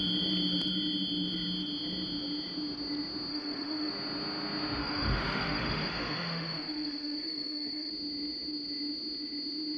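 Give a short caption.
Eerie drone of several steady held tones.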